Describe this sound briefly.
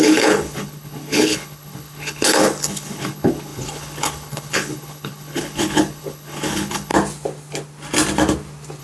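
Scandi-ground carbon-steel Mora Companion knife cutting into a hard pine block.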